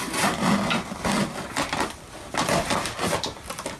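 Box cutter blade slitting packing tape along a cardboard box seam: uneven scraping and rustling of tape and cardboard, with a couple of sharper, louder strokes, one a little past halfway and one at the end.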